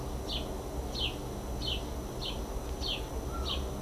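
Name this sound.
bird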